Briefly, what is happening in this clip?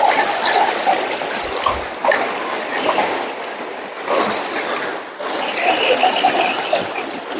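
Rice being washed by hand in water to rinse out the starch: water sloshing, splashing and trickling, coming and going in uneven spurts with small clicks of grains and pot.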